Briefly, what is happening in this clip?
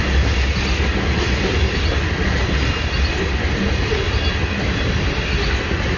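Freight train of oil tank cars rolling steadily past: a continuous low rumble of steel wheels on the rails.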